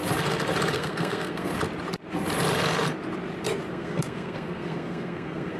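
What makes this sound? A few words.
sewing machine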